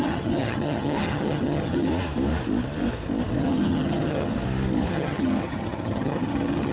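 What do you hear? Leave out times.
Husqvarna 300 two-stroke dirt bike engine revving up and down as the throttle is worked constantly to climb a rough, muddy trail.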